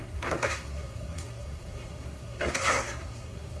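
Paper and a book being handled out of a cardboard subscription box: a few light taps early on and a brief rustle of paper about three seconds in.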